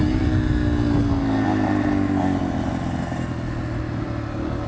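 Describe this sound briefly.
Dirt bike engine under way, revving up and dropping back again and again as it shifts through the gears.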